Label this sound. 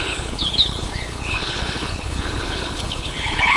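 birds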